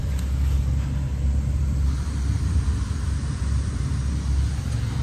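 Outdoor central air-conditioner condenser unit running: a steady low hum from its compressor and fan.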